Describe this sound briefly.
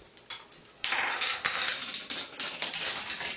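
Wooden dominoes of a homemade chain-reaction machine toppling in quick succession and clattering on a wooden tabletop.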